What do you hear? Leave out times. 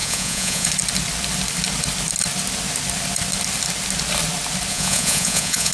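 Small bird brooding in a wooden nest box.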